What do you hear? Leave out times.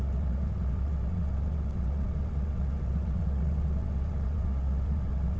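A steady low hum, unchanging throughout, with nothing else standing out.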